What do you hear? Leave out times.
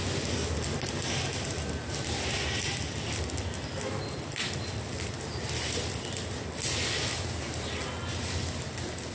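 Irregular crackles and snaps of dry twigs and leaves, scattered unevenly with a few sharper ones, over a steady low hum.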